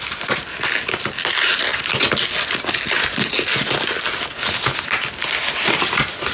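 A brown paper mailer being handled and pried open, the paper crinkling and crackling with many quick, irregular clicks and some tearing.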